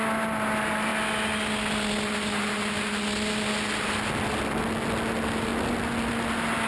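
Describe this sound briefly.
QAV400 quadcopter's four brushless motors and two-blade props buzzing at a nearly steady pitch, heard from a camera mounted on the craft.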